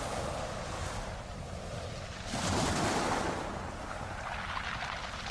Clawing wave action 덕산항 (Deoksan)